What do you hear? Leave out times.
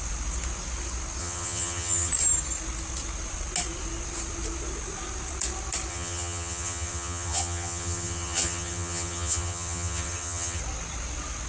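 Sheep feeding at a metal hay-and-fodder rack.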